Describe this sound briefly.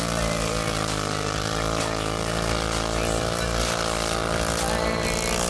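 ATV (quad) engine revving hard as it ploughs through deep powder snow.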